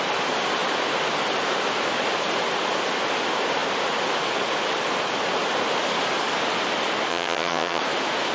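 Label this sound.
rushing noise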